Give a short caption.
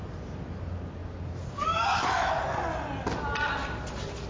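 A tennis rally in a hushed stadium.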